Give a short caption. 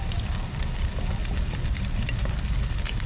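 Pork neck sizzling on a grill pan over a camp burner: a steady hiss with small scattered pops and crackles.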